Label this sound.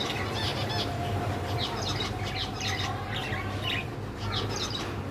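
finch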